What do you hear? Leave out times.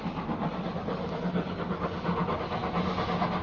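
Steam locomotive approaching with a train, its rhythmic exhaust beats growing steadily louder as it nears.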